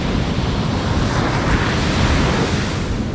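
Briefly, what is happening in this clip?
Ocean surf breaking and washing up a sand beach, with wind on the microphone adding a low rumble.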